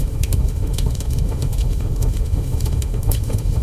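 Steady bubbling liquid sound with a low rumble and many irregular small crackles, like water boiling.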